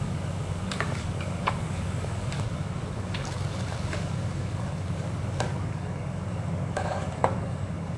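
A metal ladle clinking several times against a steel pot and a bowl as fish paste is scraped in and the boiling soup is stirred, over a steady low hum.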